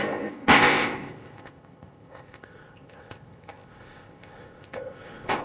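Metal clatter from a stainless wire-mesh rotisserie basket being handled on the grill grates with metal tongs: a loud scraping rattle about a second in, scattered clinks, and another rattle near the end.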